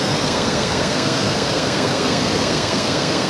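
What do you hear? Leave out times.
Waterfall and fast-flowing stream rushing over rocks: a steady, unbroken roar of white water.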